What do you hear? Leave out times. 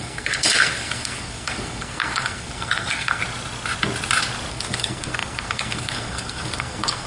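Ratcheting screwdriver clicking in quick runs of strokes as small screws are driven into a plastic tool case.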